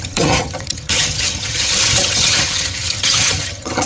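Cooking-handling sounds: a sharp knock about half a second in, then light clattering and rustling with a few small clicks.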